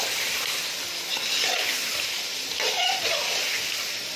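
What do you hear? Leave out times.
A metal spoon stirring chicken curry in a metal pot, scraping and clicking against the pot's sides and bottom, with the chicken sizzling as it cooks.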